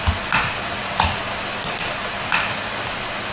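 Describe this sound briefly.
Scattered clicks of a computer mouse and keyboard, about seven in all and spread out.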